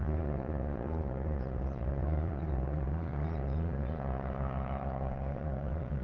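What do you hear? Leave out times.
Steady drone of the piston engines and propellers of two high-wing light aircraft towing advertising banners overhead.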